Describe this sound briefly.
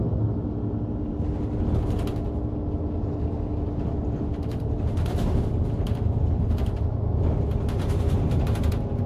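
Mercedes-Benz O530 Citaro bus with Voith automatic gearbox driving, heard from the rear directly above the engine: the engine runs steadily under a clatter of rattles and clicks from the bus body.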